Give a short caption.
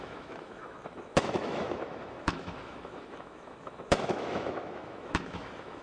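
A 40-shot, 500-gram consumer firework cake (repeater) firing shot after shot.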